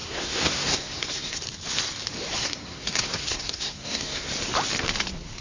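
Rustling and scraping as someone shifts about inside an ice-fishing tent. Gloved hands and clothing brush over the tent fabric and the scratched ice floor in quick, irregular bursts.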